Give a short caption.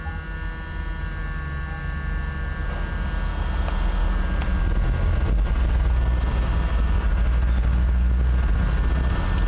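Steady electrical hum with many held tones, over a low rumble that swells and fades, with a few faint clicks.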